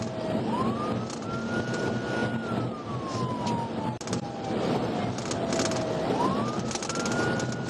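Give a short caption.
Police cruiser siren in wail mode, heard from inside the pursuing cruiser. Each sweep rises quickly, holds at the top for a moment.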